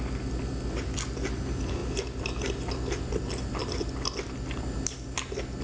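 Close-miked chewing of a mouthful of BBQ pizza, with many short wet mouth clicks and smacks, over a low steady hum.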